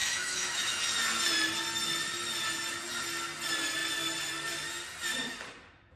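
Handheld electric saw cutting through a large panel: a steady, loud motor whine over the hiss of the blade in the board. It fades and stops about six seconds in as the saw is switched off.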